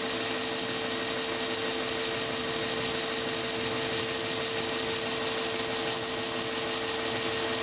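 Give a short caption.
Mini lathe running at about 615 rpm, its motor and drive giving a steady whine of unchanging pitch, while a 4 mm four-flute end mill in the chuck mills a slot in a workpiece fed into it on the carriage.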